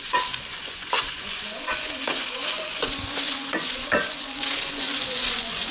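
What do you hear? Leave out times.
Diced chicken breast and tomato sizzling in a metal pan, with a metal slotted skimmer scraping and clacking against the pan as the food is stirred, many sharp clicks over a steady hiss.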